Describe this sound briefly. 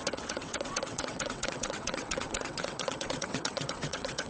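Antique Willcox & Gibbs chain-stitch sewing machine stitching through several layers of denim.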